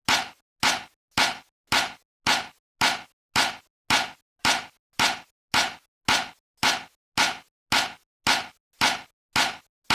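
A short, sharp knock repeating evenly a little under twice a second, each one dying away quickly, with silence between.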